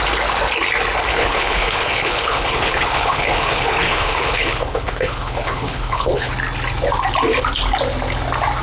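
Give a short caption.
Barber-shop sink tap running, the stream splashing over a client's head into the wash basin as his hair is rinsed.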